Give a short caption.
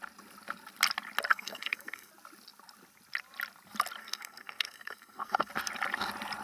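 Seawater sloshing and splashing around a bodyboard and its board-mounted camera, with scattered knocks and clicks.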